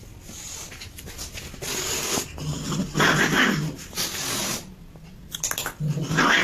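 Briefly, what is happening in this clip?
Cat growling and hissing in about four breathy bursts, with a few sharp clicks in between; this is the hostile warning of a female cat toward the male around mating.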